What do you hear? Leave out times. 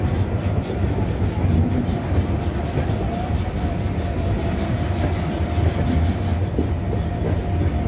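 Passenger train running on the rails, heard from an open coach doorway: a steady rumble with clickety-clack and a faint steady whine.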